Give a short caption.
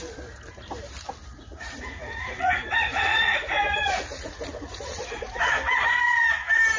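Kelso gamecocks crowing, about six long crows one after another, some loud and close and some fainter from roosters farther down the pens.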